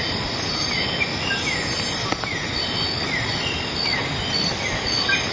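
Steady rain falling, with insects trilling high and constant, and a short falling chirp repeating about once a second.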